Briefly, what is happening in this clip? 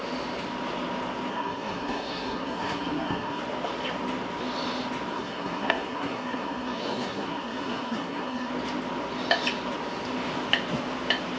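Cornbread batter being poured from a ceramic bowl into a metal muffin pan: quiet.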